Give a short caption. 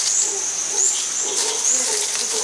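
Howler monkeys howling continuously: deep, wavering roars from a troop close by. A steady high-pitched chirring runs underneath, with scattered crunches of footsteps on dry leaves.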